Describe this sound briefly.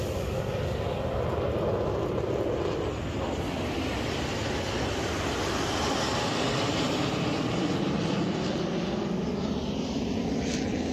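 Jet engines of a formation of Hawk Mk132 jet trainers flying low overhead: loud, steady jet noise with a slowly shifting pitch.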